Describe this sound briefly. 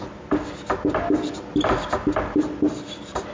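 Marker pen writing on a whiteboard: a quiet, irregular string of short scratches and taps as the letters are drawn.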